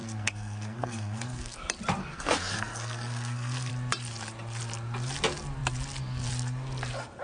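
A metal spoon stirring and scooping minced meat filling in an enamel bowl, with scattered sharp clicks and scrapes against the bowl. A low, steady drone runs beneath until near the end, when a rooster crows once.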